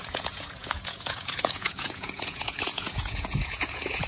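German Shepherd puppies splashing and wading through shallow water, a run of small irregular splashes and wet paw-steps. A low rumble joins about three seconds in.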